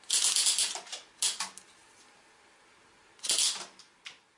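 Hand-twisted TwistMek rubber band gun being worked: its rotating PVC barrel assembly clicks over the firing pins in rapid clattering runs, three bursts and then a single click near the end, as it releases its rubber bands.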